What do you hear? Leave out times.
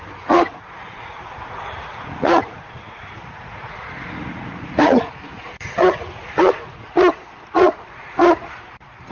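Anatolian shepherd barking.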